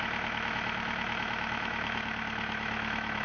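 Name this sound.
tractor engine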